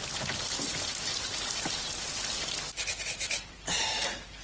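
Steady rain falling, an even hiss with a run of crackles toward the end. The hiss stops about three and a half seconds in and a short rustling sound follows.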